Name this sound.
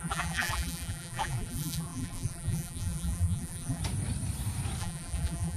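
wading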